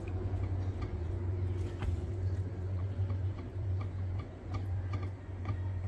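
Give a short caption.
Wooden spoon turning cooked rice in a stainless steel pot.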